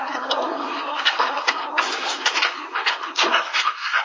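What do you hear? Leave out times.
A dog panting close to the microphone, with wet mouth clicks.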